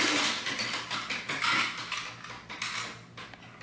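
Hand-made prize wheel spinning, its rim pegs ticking against the pointer after a brief rush of noise at the start; the ticks come fast at first and space out as the wheel slows down.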